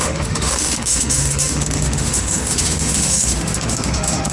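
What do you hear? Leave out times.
A bunch of keys jangling and clicking as it is handled at a bicycle with a cable lock, over a steady low rumble.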